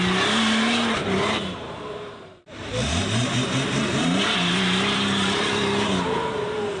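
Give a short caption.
Nissan Patrol off-roader's engine revving hard in repeated surges as it claws up a deep mud trench.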